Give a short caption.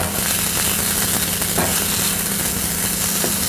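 Glutinous rice with chicken and Chinese sausage sizzling steadily as it pan-fries, with a few faint scrapes of the spatula stirring it through.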